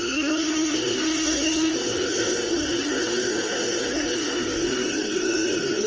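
Tricycle's motorcycle engine running steadily at road speed, its hum rising slowly in pitch as it picks up speed, over a steady hiss of wind and wet road.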